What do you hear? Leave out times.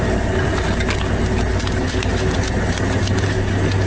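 A boat's engine running steadily, with small clicks and rattles from crayfish and a hand moving inside a wire-and-cane cray pot.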